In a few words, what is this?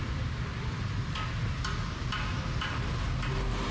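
footsteps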